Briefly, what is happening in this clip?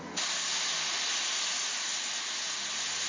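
Narrow-gauge steam locomotive's safety valves lifting.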